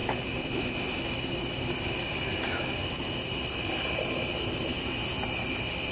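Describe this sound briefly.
Night insects calling.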